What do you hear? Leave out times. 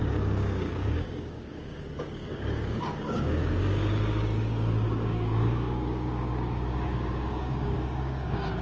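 Tractor engine running steadily with a low, even note.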